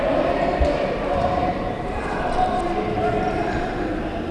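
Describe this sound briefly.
Reverberant sports-hall ambience of players' and spectators' voices.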